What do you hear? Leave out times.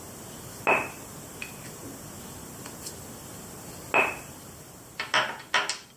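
Small steel parts clinking together as a steel sleeve is fitted on and off the shank of a small keyless drill chuck.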